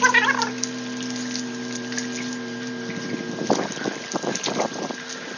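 Water from a garden hose spraying and splashing onto a mat on a wet concrete floor, the splashing growing more distinct in the second half. A steady low hum runs underneath and fades about halfway.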